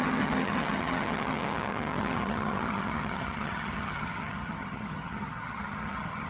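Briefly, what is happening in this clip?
Road traffic: a car passes.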